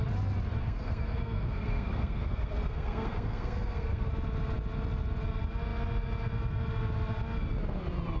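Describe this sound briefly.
DJI Phantom quadcopter's four electric motors and propellers whirring, heard from the camera mounted on the drone: a steady whine of several tones that waver, over a low rushing noise.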